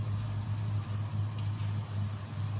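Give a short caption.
A steady low hum.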